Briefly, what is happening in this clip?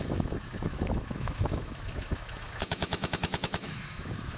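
Browning M2HB .50-calibre heavy machine gun firing short bursts of roughly eight to ten rounds each, evenly spaced.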